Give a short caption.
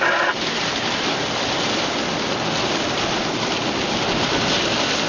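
Heavy wind-driven rain of a supercell thunderstorm, a steady hiss.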